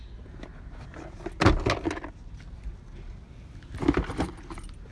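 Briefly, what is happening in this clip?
Things being handled and set into a car's open trunk, with a few short knocks and rattles.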